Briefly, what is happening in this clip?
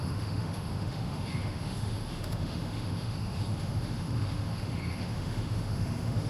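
Outdoor ambience: a steady low rumble and a steady high-pitched drone.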